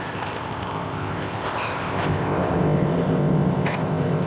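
Truck engine idling with a steady low hum.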